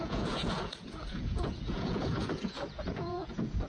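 Broiler chickens calling from a crate, with a short pitched call about three seconds in. A few sharp knocks and clicks come earlier.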